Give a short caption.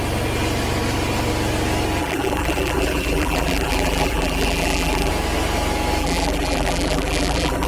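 Carpet-cleaning extraction equipment running steadily: a loud vacuum and motor drone with a faint steady whine.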